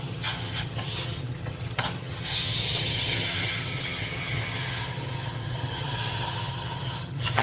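Craft knife blade drawn through foam board along a traced line: a faint, scratchy scraping that builds in the middle of the stroke, with a few light clicks as the blade moves.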